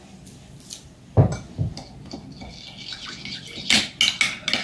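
A metal spoon stirring in a small bowl, scraping and clicking against its sides in a quick run of ticks over the last two seconds or so, after one soft thump about a second in.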